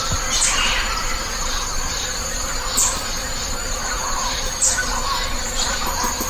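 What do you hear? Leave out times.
Forest ambience.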